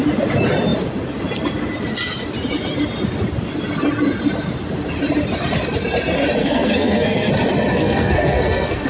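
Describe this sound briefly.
Freight cars of a CN train rolling steadily past on steel wheels, with scattered sharp clicks and clanks over the rail joints.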